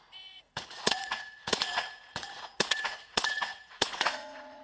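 A shot timer's start beep, then a fast string of rifle shots at Steel Challenge plates, each hit answered by the clang and ring of the steel. The last plate keeps ringing after the final shot.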